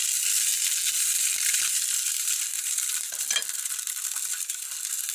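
Fish sausage frying in a little oil in a nonstick pan over medium heat: a steady high sizzle with scattered small crackles.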